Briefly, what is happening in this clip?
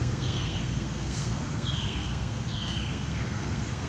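Steady low outdoor rumble like distant road traffic.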